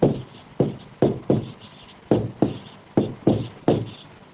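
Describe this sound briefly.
Pen writing on a smart board.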